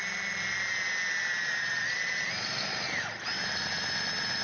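Power drill whining steadily as an 11/32-inch bit bores through a van's thin sheet-metal body panel. The motor's pitch wavers and it eases off for a moment about three seconds in, then runs steadily again.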